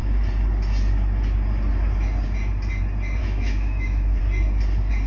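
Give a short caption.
Diesel freight train passing.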